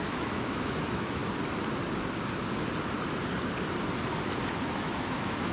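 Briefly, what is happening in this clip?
River water rushing steadily, a continuous even noise with no breaks.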